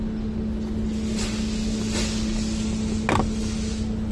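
Hands working the airbag horn pad loose from an Isuzu D-Max steering wheel: soft scraping and rustling, then one sharp plastic click a little over three seconds in as the pad shifts in its mount. A steady low hum runs underneath.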